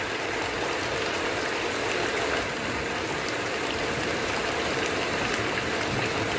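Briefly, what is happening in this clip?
Heavy rain drumming on a tin roof, with runoff streaming off the roof edge.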